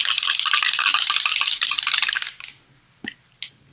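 A small spray bottle of Distress Mica Stain shaken hard, its contents rattling in a fast, even run of clicks. The shaking stops about two and a half seconds in, followed by a couple of faint clicks near the end.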